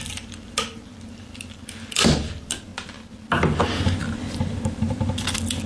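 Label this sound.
hammer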